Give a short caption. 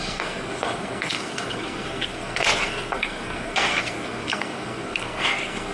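Close wet chewing, smacking and slurping of angel hair pasta, coming in short irregular bursts with a few sharp clicks between them.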